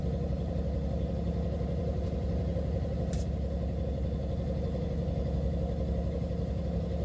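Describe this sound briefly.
Diesel engine running steadily aboard a fishing boat, a constant low drone.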